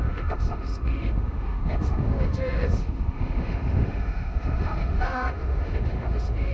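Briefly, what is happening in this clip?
FPV racing quadcopter's electric motors and propellers whining, the pitch rising and falling quickly with throttle changes over a rush of wind.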